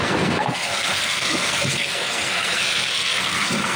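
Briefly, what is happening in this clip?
Water poured into a hot pan of fried aair catfish and spiced onion masala, sizzling and hissing loudly.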